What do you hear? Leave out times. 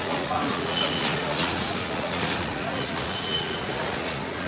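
Busy indoor market hall ambience: background chatter of shoppers, the rolling of shopping-trolley wheels on a concrete floor, and a steady low hum.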